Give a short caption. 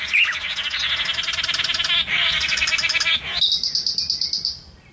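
Chorus of male blue manakins calling during their lek display, many overlapping, repeated calls.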